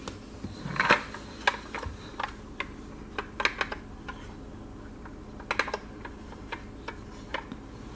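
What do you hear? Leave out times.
Plastic toy vehicles being handled and set down on a wooden floor: irregular small clicks, taps and knocks of hard plastic, over a faint steady hum.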